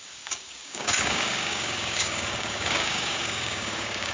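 Honda Vario 110 scooter's single-cylinder engine kick-started, catching at once about half a second in and running steadily for about four seconds before it cuts off suddenly near the end.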